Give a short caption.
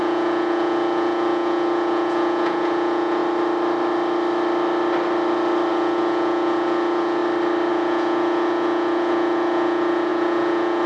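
A steady machine drone with a strong hum and even overtones, unchanging in pitch and level.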